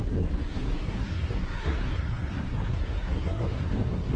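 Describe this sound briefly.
Wind buffeting the microphone: a loud, steady low rumble. Through it come frequent short knocks, footfalls of a runner on wooden pier decking.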